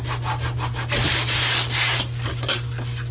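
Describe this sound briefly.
Hands and paper rubbing and sliding across a tabletop, with light clicks and taps, over a steady low hum.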